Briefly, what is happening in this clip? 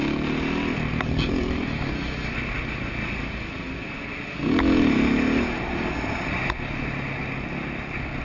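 Dirt bike engines running and revving up in several bursts.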